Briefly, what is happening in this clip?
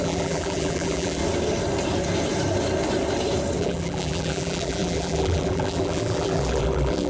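Flat metal spatula scraping and stirring egg and petai beans frying in a metal wok, with steady sizzling.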